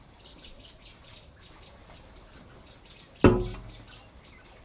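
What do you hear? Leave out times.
Birds chirping now and then, with two spells of quick repeated chirping in the later part, over a steady background hiss.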